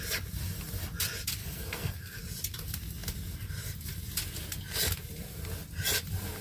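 Wood fire crackling in an earthen fireplace: irregular sharp pops and snaps over a low steady rumble.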